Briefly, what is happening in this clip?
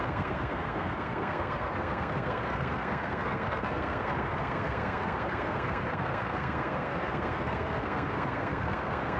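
Large crowd applauding: a loud, steady, dense clatter of many hands clapping.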